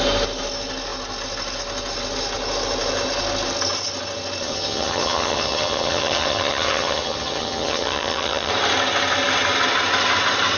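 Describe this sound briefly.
Bandsaw running steadily, a motor hum with a high whine, as its blade cuts through 1.5-inch foil-faced foam insulation board; the cutting noise swells and dips as the board is fed through in several passes.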